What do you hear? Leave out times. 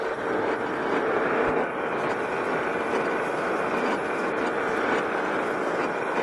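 Metal lathe spinning while a worn 1-inch drill bit in the tailstock cuts into the metal workpiece: a steady drilling and cutting noise with a constant hum. The bit cuts unevenly, one side cutting a little more than the other.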